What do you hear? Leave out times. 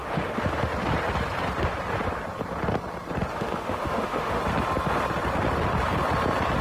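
Motorcycle engine and exhaust running at cruising speed, a fast rattling beat of exhaust pulses under wind buffeting the microphone, with a faint thin whine that drifts slightly in pitch.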